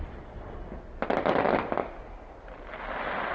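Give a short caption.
Aerial fireworks.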